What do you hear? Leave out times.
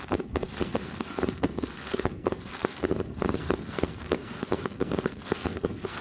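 A 200-shot consumer firework cake firing without a pause.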